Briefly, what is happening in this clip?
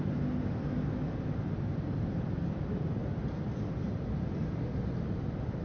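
City street traffic ambience: a steady rumble of passing road vehicles.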